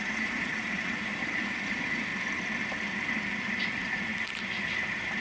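Model train running on the layout: a steady motor hum and rolling noise with two even tones, one low and one high, and a single sharp click about four and a half seconds in.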